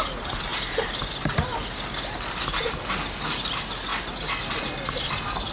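Backyard trampoline being jumped on: repeated bounces with creaks and knocks from the springs and frame, the sharpest knock about a second in.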